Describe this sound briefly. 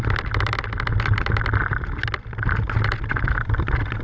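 Mountain bike riding over rough grass, heard from a bike-mounted camera: wind rumbling on the microphone and constant rattling and knocks of the bike and camera mount over the bumps.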